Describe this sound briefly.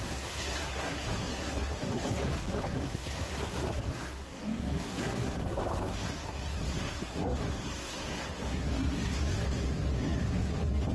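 Wind buffeting the microphone over the rush and splash of rough sea, as a pilot boat's hull pounds through the waves and throws up spray alongside. The noise surges unevenly in gusts throughout.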